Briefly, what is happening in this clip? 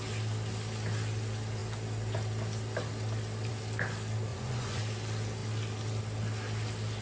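Chopped onions, tomatoes and peppers sizzling in a non-stick frying pan as a wooden spatula stirs and scrapes them. A few sharp knocks of the spatula on the pan stand out.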